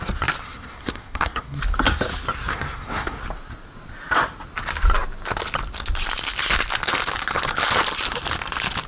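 Trading-card pack wrapper crinkling and being torn open, among clicks and taps of cards and packs being handled on a table. The crinkling is loudest about six to eight seconds in.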